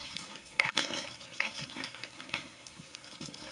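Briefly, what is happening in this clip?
A small dog and a Doberman play-wrestling.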